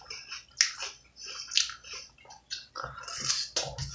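Chewing a mouthful of salad with broccoli and lettuce, with soft crunches at irregular intervals. Near the end, a fork rustles and scrapes in the plastic salad container.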